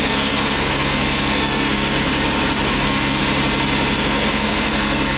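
Nissan Murano's 3.5-litre V6 idling steadily with a fast idle, heard from inside the cabin: the raised idle is what the idle air volume relearn is meant to bring down.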